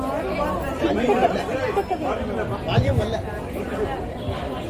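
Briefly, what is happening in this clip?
Several people talking at once in a hall: overlapping, indistinct chatter among a seated group.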